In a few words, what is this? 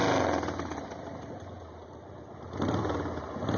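motorcycle engine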